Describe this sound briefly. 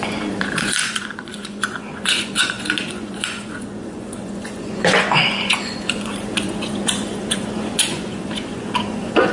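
Close-miked eating: irregular sharp cracks and snaps of king crab leg shells being broken open by hand, mixed with chewing, over a steady low hum.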